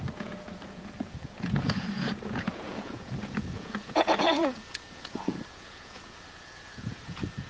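A person's short, wavering cry, falling in pitch, about three and a half seconds in. Around it are scattered thumps and scuffs of wrestlers moving on a tarp-covered plywood ring.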